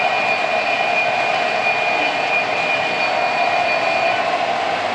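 O-gauge model diesel trains running on three-rail track: a steady whir of motors and rolling wheels, with a high whine that fades out about four seconds in.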